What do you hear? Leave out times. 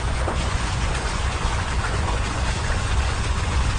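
Steady, even hiss of water with a low rumble underneath, unchanging throughout.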